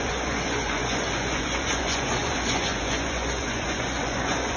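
Pet grooming dryer blowing a steady rush of air through its hose and nozzle, drying a cat's wet fur after a bath.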